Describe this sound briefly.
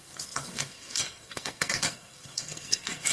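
Irregular clicks, taps and rustles of hands handling an opened computer power supply's wire bundle and circuit board.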